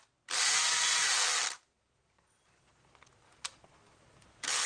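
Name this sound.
cordless drill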